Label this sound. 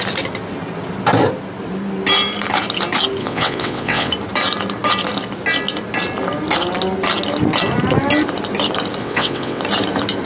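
wok spatula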